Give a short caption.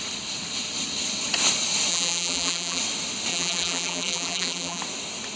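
Pull-string colour smoke grenade hissing steadily as it burns, the hiss weakening as the grenade nears burnout.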